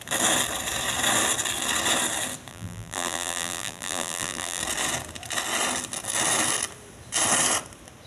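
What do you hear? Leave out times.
A row of upright matchsticks igniting one after another: a sharp pop as the first head catches.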